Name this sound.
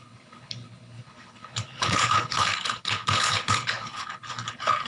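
plastic handling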